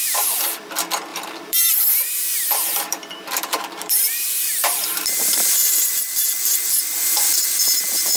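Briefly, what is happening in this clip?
Metal being worked by hand in a vise: harsh rasping and scraping strokes of a file or saw on steel, in bursts with short pauses, with a wavering high squeal at times.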